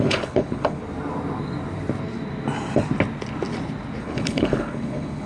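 A few faint, scattered clicks and knocks from a homemade carburetor pressure-test rig being handled while its football hand pump is worked.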